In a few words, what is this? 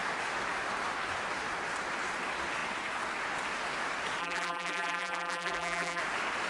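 audience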